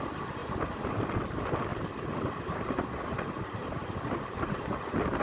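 Passenger train running, heard from on board: a steady rumble and rattle of the wheels on the track, mixed with wind noise on the microphone.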